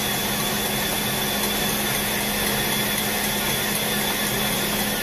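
Kangaroo enteral feeding pump running as it primes the tubing with formula: a steady mechanical hum with an even pitch.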